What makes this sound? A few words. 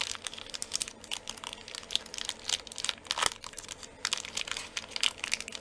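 plastic wrapper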